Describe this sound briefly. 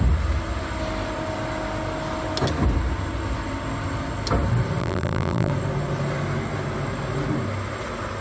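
Steady workshop machinery noise with a low hum and a whine that comes and goes, broken by about six sharp knocks or clicks.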